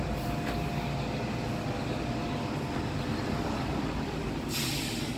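A steady low rumble of distant engine noise, with a brief splash of water in the toy bin about four and a half seconds in.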